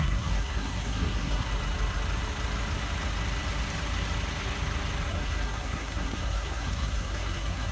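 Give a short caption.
Road traffic at a railway level crossing.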